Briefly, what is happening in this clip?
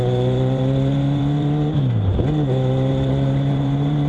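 Legends race car's Yamaha motorcycle engine, heard from inside the cockpit on track. It revs up through the gears.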